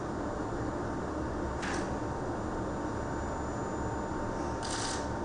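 Steady low rumbling noise in a fighter-jet flight simulator cockpit, with a sharp click at the start and another about one and a half seconds in, and a short hiss about four and a half seconds in.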